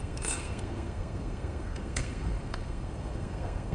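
A glass microscope slide being set on the microscope's stage and fitted under its clips: a few light clicks and scrapes, the loudest about half a second in.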